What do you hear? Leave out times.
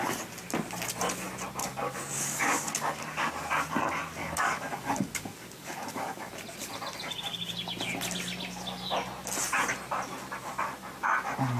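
A Vizsla panting as it plays, with irregular scrapes and knocks of a ball and its paws on stone paving.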